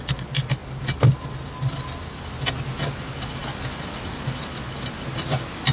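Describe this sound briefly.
Glass chandelier panels clinking and tapping against the brass-coloured metal frame as they are slotted in.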